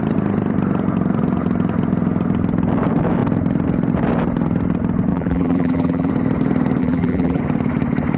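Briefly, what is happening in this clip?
Engine and propeller of a home-built Arctic Cat air sled running at part throttle.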